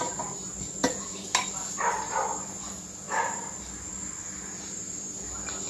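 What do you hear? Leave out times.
Ladle clinking against a bowl and metal roasting pan as sauce is basted over a baked whole chicken.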